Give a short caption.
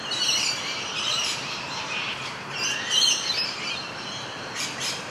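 Birds chirping in short scattered calls over a steady faint outdoor background hiss.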